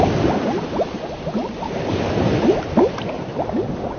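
Water bubbling: many small bubbles in quick succession, each a short upward-gliding blip, growing fainter toward the end.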